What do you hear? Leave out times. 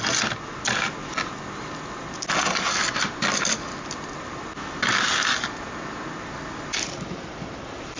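Metal tongs clinking and scraping against a stainless steel tray as fried churros are turned in granulated sugar, in a string of short clatters. Later, crisp sugared churros crunch as they are broken apart by hand.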